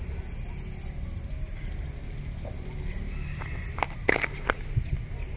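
Insects singing in a steady, high, pulsing chorus over a low rumble, with a few short clicks about four seconds in.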